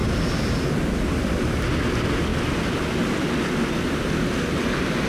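Steady low rumble and rush of water churning below a dam spillway.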